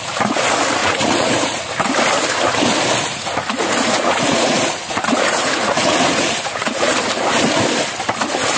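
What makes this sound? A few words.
bailing water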